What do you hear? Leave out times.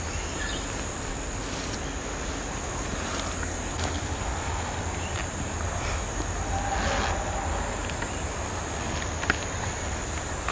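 Steady high-pitched insect chorus droning without pause, with a few faint clicks.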